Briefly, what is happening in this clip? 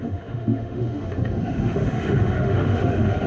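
Underwater ambience picked up through a camera housing: a steady rumble of water noise and scuba divers' exhaled regulator bubbles.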